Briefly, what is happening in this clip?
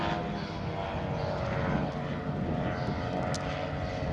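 Gyroplane engine and pusher propeller droning in low flight, the pitch shifting and the sound swelling as the machine passes overhead.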